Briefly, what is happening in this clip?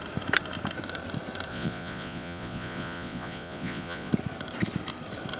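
Hoofbeats of an American Quarter Horse gelding loping on soft arena dirt: irregular dull thuds.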